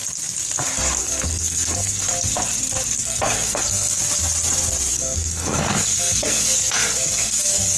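Shrimp, then sliced onion, sizzling in hot oil in an aluminium wok, stirred with a wooden spatula that scrapes and knocks against the metal many times.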